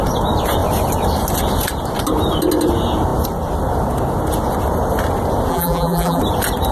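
Scattered light metallic clicks and taps as a long metal tool works among the engine's parts, with a small flurry about two and a half seconds in, over a steady low background rumble.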